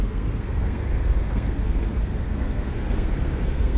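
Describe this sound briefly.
Steady outdoor street ambience: a constant hiss of road traffic under a low, buffeting rumble of wind on the microphone.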